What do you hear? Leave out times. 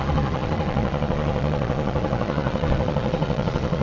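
Auxiliary engine of the two-masted schooner HMS Falken, built 1947, running steadily with an even fast pulse as the ship motors in with its sails furled.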